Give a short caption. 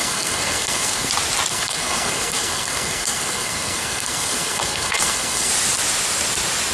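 Campfire crackling under a pot of boiling water, over a steady hiss, with scattered sharp snaps and small plops as potato pieces drop into the pot.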